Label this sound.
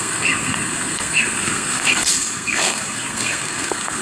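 clicks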